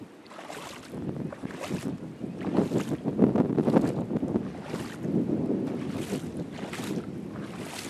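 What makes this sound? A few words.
footsteps in water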